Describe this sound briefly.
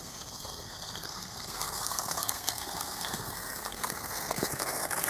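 Streetcar running noise heard from inside the car.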